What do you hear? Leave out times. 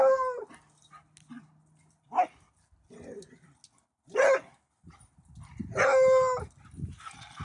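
Dogs barking during rough play.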